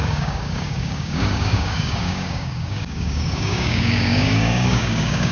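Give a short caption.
Suzuki V-Strom SX motorcycle's single-cylinder engine revving up and down as it is ridden on a dirt track, its pitch rising and falling several times.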